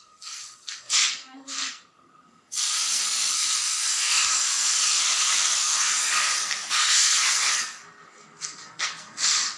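Aerosol spray-paint can spraying through a cardboard stencil onto a wall: a few short bursts of hiss, then one continuous spray of about five seconds, then several short bursts again near the end.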